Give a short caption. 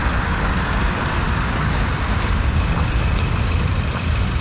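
Steady road-traffic ambience: a low, continuous rumble of vehicles on the road, with no single event standing out.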